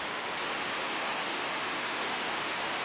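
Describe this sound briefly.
Steady, even rushing hiss of outdoor background noise that does not change, with no distinct gulps, clicks or other separate sounds.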